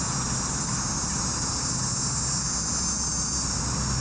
Voie Camillien-Houde, Montréal, QC, Canada - Forest, cicadas and birds
Mont Royal park, Zoom MH-6 and Nw-410 Stereo XY